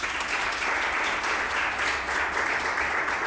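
Audience applauding. The clapping breaks out a moment in and keeps up steadily.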